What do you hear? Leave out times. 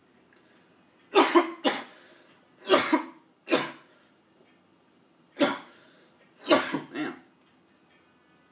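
A man coughing hard after inhaling a bong hit of smoke.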